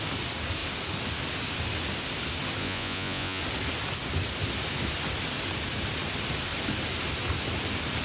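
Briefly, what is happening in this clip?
Hard rain falling steadily: a dense, even hiss of downpour with no let-up.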